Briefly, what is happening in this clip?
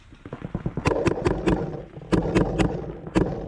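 Paintball markers firing: about ten sharp pops in quick, uneven strings.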